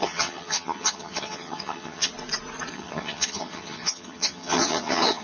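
Close-miked chewing and lip-smacking of sticky braised pork trotter skin: a string of short wet clicks and smacks, with a denser run of mouth sounds about four and a half seconds in.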